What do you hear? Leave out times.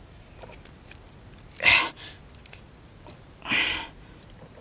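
Steady high-pitched insect drone, like crickets, with short bursts of rustling and crackling as hands tear apart the rotten, fibrous coconut palm trunk.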